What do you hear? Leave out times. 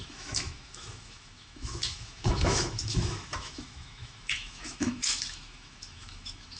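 Close-up wet mouth sounds of a person eating with his hands: chewing, lip smacks and sharp sucking clicks as he licks his fingers, coming irregularly.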